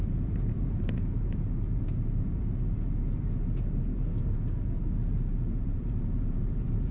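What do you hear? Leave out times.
Steady airliner cabin noise in cruise, heard from a window seat: an even, low rumble of airflow over the fuselage and the wing-mounted Rolls-Royce turbofan.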